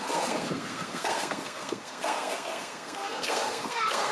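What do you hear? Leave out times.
Hand lever blade cutter chopping bundles of paper firecracker tubes.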